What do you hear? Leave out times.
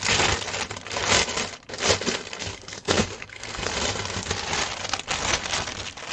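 Clear plastic bag of a cross stitch kit crinkling and rustling irregularly as it is handled and unpacked.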